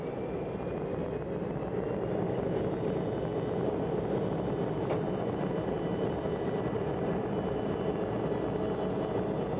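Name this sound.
jet engine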